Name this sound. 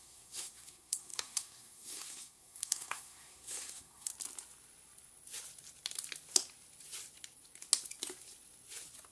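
slime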